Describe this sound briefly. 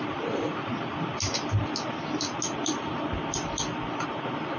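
Irregular, scattered clicks of a computer keyboard and mouse being worked, over a steady background hiss.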